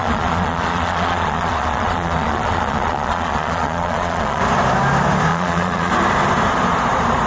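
Steady traffic noise with a vehicle engine running, its low drone a little louder about five seconds in.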